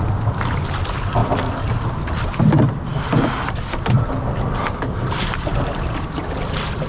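Wind rumbling on the microphone over water sloshing against a concrete wall, with a few short splashes and low thumps as a hooked red drum thrashes at the surface and is netted. The loudest thump comes about two and a half seconds in.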